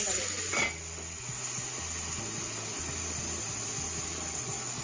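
Clams sizzling in hot oil in a stainless steel pot; the steel lid is set on with a clink about a second in, and the sizzle then goes on quieter and muffled under the lid.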